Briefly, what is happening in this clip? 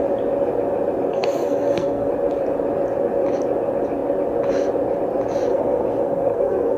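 A steady low hum with a few faint soft clicks and rustles scattered through it.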